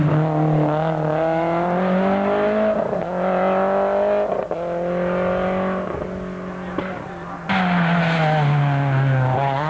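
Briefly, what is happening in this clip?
Rally car engines revving hard on a tarmac stage. The pitch climbs and drops again and again through gear changes as cars pass one after another.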